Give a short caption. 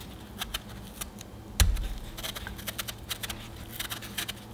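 Paring knife cutting the peel off a firm peach in many short, crisp scraping strokes, with a few dull knocks as the fruit is handled over a wooden cutting board.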